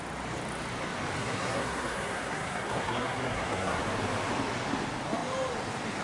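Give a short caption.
Wind noise on the microphone and street traffic while riding along a city road.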